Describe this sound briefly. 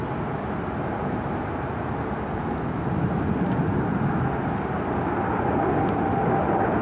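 Jet airliner engine noise.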